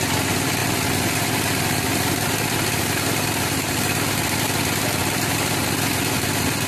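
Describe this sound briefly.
Large carriage band sawmill running with a steady mechanical drone, the band saw blade cutting lengthwise through a pine log fed on the carriage.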